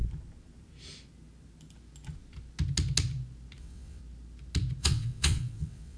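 Keystrokes on a computer keyboard, in three short bursts of clicks spread across a few seconds, as a stock ticker is typed in.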